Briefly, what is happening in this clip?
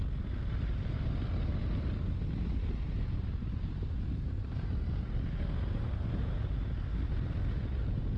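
Motorcycle riding at speed: heavy wind rush buffeting the helmet-mounted microphone over the BMW F800 GS's parallel-twin engine.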